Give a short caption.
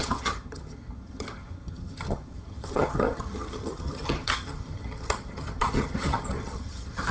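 Plastic-bagged merchandise and cardboard boxes being handled: rustling of the plastic sleeve with scattered light knocks and taps of box and lid.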